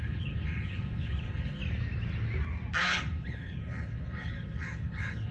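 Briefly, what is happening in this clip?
Domestic geese honking.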